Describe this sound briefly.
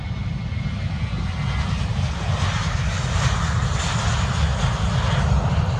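A Spirit Airlines Airbus A320-family airliner's twin jet engines at takeoff thrust as it rolls down the runway and lifts off.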